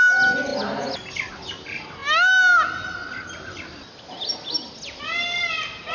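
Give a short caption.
Indian peafowl (peacock) calling repeatedly: loud, arching, wailing calls.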